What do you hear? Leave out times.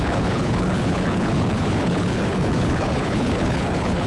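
Electric motor and propeller of an RC Stearman biplane running, with heavy wind rush over the onboard camera's microphone.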